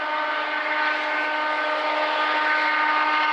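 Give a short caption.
Pacific National diesel locomotives working hard under load as they haul a heavy steel freight train up a grade, with a steady drone of several held tones.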